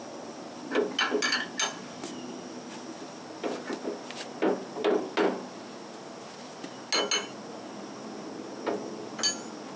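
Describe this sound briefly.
Wrenches and bolts clinking and tapping against the steel frame of a three-bottom plow as it is being bolted together: irregular sharp metallic clicks, some in quick clusters, the louder ones ringing briefly.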